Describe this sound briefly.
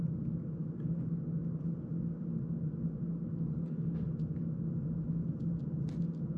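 Steady low hum of room background noise, with faint scattered clicks and taps of small plastic and metal drone parts being handled.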